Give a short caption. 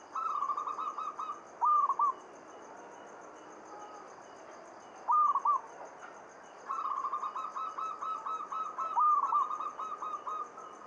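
Local Javanese zebra dove (perkutut) cooing.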